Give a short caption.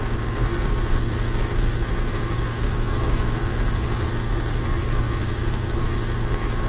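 Vehicle engine idling, a loud, unchanging drone heard through the dashcam and overloading its recording.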